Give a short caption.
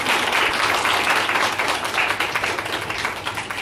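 A small audience applauding.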